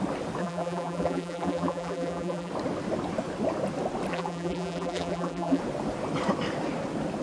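Steady running and bubbling water from the holding tanks and vats, with a few faint light clicks.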